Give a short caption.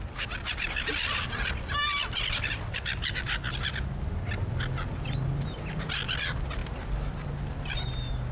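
A flock of gulls calling, short harsh screeching cries coming in scattered bursts, over a steady low rumble.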